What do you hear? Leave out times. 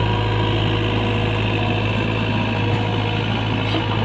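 Diesel engines of an SDLG E680F crawler excavator and a farm tractor running steadily while the excavator digs and loads soil: a continuous low engine hum.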